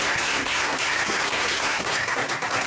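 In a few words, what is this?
applause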